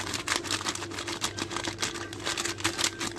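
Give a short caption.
Plastic inner pouch of a tandoori masala box crinkling as the spice powder is shaken out of it: a quick, irregular run of small clicks and rustles.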